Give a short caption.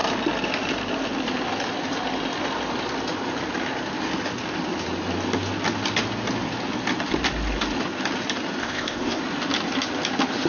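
OO gauge model steam locomotives running along the track, their small electric motors whirring and the wheels rattling over the rails, with occasional sharp clicks.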